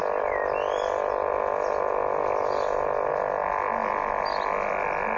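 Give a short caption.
Yaesu portable HF/VHF/UHF transceiver's speaker giving out steady interference noise on the 6 m band, tuned to 50.300 MHz upper sideband with the S-meter near S8: man-made interference (QRM) covering the band. The noise has no highs, only the narrow range a sideband receiver passes.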